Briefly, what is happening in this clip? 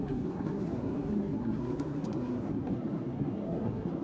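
Airbus A380 cabin noise during descent: a steady low rushing drone of engines and airflow heard from inside the cabin, with a faint thin whine above it.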